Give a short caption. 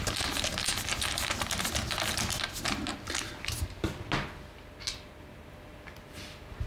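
Small screwdriver driving screws into the metal case of a network switch, a rapid run of light clicks and ticks. It comes in two bursts, one per screw.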